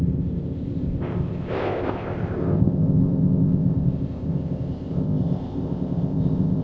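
Rolling thunder: a loud, continuous low rumble, with a sharper crack breaking through about a second in.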